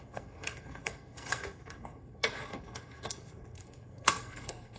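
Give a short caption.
A metal serving spoon clinking and scraping in a metal stew pot and against a bowl as crab and shrimp stew is dished up: scattered light taps and clicks at an uneven pace, over a steady low hum.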